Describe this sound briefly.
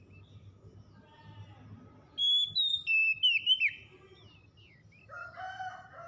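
Oriental magpie-robin (kacer) singing.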